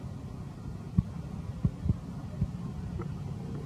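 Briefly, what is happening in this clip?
A low steady rumble with several dull knocks at uneven spacing.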